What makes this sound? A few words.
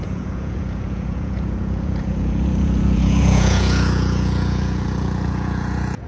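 road traffic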